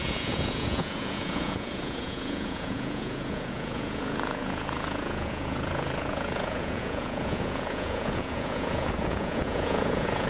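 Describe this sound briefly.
Twin-engine medical helicopter taking off from its pad and climbing away overhead.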